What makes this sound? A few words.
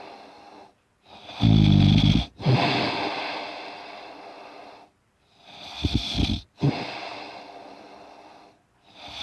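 snoring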